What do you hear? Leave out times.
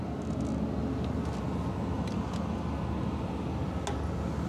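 Steady hum and rush of a vehicle running, heard inside the cabin.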